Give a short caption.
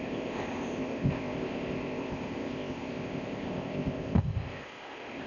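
New York City R160A subway train running at speed through a tunnel, its wheels clacking and knocking over the rail joints.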